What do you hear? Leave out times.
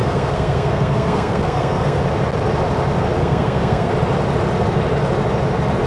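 Kenworth W900L semi truck driving down the highway: a steady diesel engine drone with road noise.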